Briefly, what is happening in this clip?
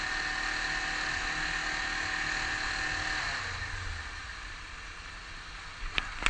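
Honda CBR500R parallel-twin engine running at a steady speed.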